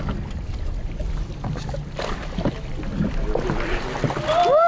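Water splashing and dripping with scattered small knocks as a fishing net full of opelu is hauled up against the boat's hull, over a low rumble. Near the end a person's voice breaks in with a loud, long call.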